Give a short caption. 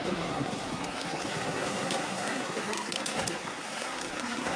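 Sea surf washing against a rocky shore, a steady rushing hiss, with some wind.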